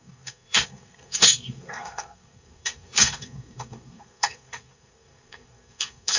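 Irregular sharp clicks and knocks of the easel's plastic and metal clamp parts being handled and adjusted, the loudest two in the first half.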